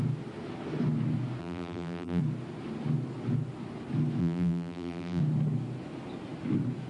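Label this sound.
drum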